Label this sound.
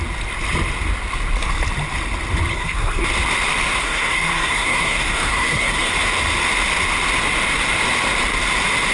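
river rapids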